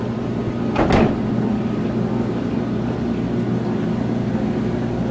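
A sharp knock, two quick clicks close together about half a second in, as an item is set down on a shelf in an open freezer compartment, over a steady low hum.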